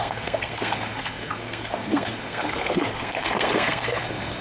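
Scattered light splashes and knocks of a caught fish being held and unhooked at the water's edge. A steady high insect trill sounds behind them.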